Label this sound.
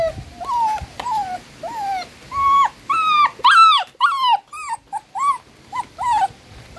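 puppy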